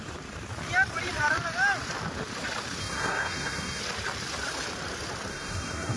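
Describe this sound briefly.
Wind rushing over the microphone and engine and road noise from a moving two-wheeler.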